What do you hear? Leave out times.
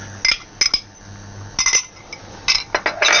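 Small glass kitchenware clinking and knocking.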